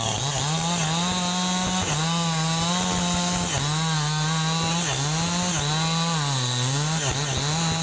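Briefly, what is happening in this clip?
Two-stroke chainsaw running at high revs while cutting into a sengon tree trunk, its engine note dipping again and again as the chain bites into the wood.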